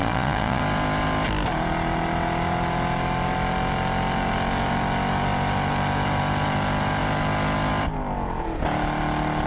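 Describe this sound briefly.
Stock 6.2-litre LT1 V8 of a Camaro SS 1LE at full throttle, heard from inside the cabin.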